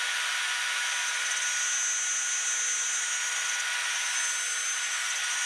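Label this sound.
CNC router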